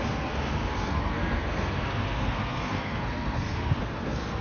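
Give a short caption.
Steady city road traffic: cars and buses running along a multi-lane street, a continuous low rumble of engines and tyres.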